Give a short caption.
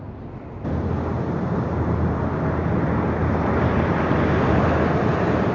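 Ocean surf.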